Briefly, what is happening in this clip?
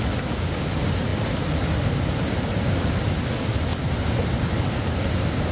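Steady, loud rushing noise with a few faint knocks.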